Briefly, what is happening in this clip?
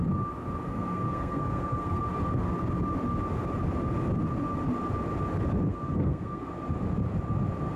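A Chiba New Town Railway 9800-series electric train standing at a station platform, its on-board equipment giving a steady high-pitched whine over a low hum.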